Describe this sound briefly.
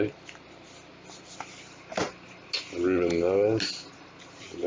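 Gloved hands handling trading cards and plastic card holders, making a scattering of light clicks and taps.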